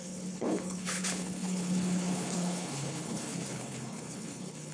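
Gas stove burner flame hissing under turmeric roots set on the burner to roast. A sharp knock comes about a second in, with a low steady hum that starts with it and fades out over the next few seconds.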